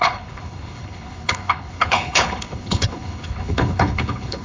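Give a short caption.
Metal ratchet clicking.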